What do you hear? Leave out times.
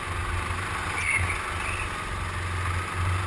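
Go-kart motor heard from on board, its pitch rising and falling as the kart speeds up and slows for corners, over a steady low rumble.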